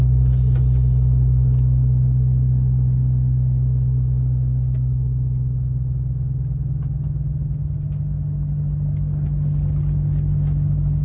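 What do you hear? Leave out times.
Steady low drone of a Scania R580's V8 diesel heard inside the cab while the truck cruises on the highway, with road noise and a few faint clicks and rattles.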